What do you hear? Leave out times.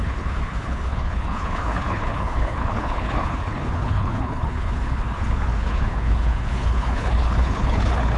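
Road traffic noise.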